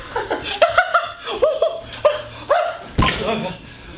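A man laughing wildly in a string of short, pitched bursts, two or three a second. A low thump about three seconds in.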